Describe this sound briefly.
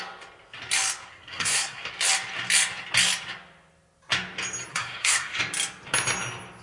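Ratcheting wrench clicking in quick back-and-forth strokes as it tightens the nuts on steel caster brackets.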